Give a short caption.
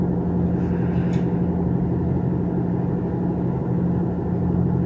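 Toaster oven running with a steady low hum.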